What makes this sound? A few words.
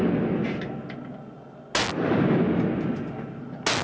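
rifle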